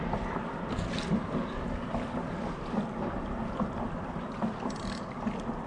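Steady wind rumble on the microphone over choppy water sloshing around a fishing kayak, with a few faint clicks.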